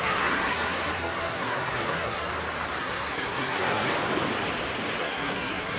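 Steady rushing noise with no distinct events, a little louder from about half a second in.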